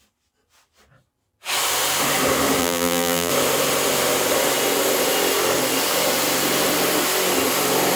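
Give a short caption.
Corded jigsaw cutting a curve through a wooden board, its motor running steadily under the blade's cutting noise.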